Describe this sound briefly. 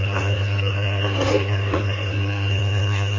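Wooden spoon stirring and mashing eggplant bharta in an oily frying pan: wet stirring with a few short knocks and scrapes of the spoon against the pan.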